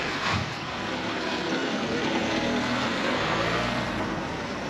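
A motor vehicle's engine running steadily under a constant outdoor hiss.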